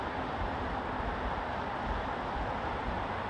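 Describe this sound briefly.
Steady noise of busy city road traffic on a multi-lane boulevard, heard from above.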